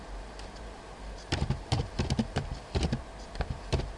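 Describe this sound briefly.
Typing on a computer keyboard: uneven bursts of rapid keystroke clicks.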